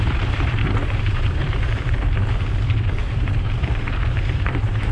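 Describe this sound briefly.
Steady low wind rumble on an action camera's microphone over the continuous gritty noise of mountain bike tyres rolling along a trail.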